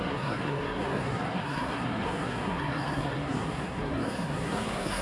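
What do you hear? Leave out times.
Diesel engines of heavy construction machinery, Volvo FMX tipper trucks and a Cat excavator, running steadily with a low hum.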